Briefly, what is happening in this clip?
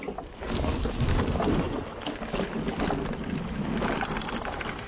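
Hardtail e-mountain bike ridden over a dry dirt forest trail: steady tyre noise on the ground with frequent rattles and knocks from the bike over bumps. A faint wavering whine comes and goes.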